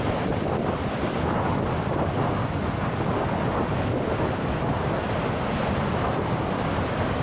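Rough sea surf with wind buffeting the microphone: a steady rushing noise with no single wave standing out.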